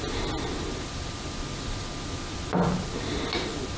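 A 3D-printed PLA lid being fitted back onto its cylindrical container: one sharp plastic click followed by a smaller one under a second later.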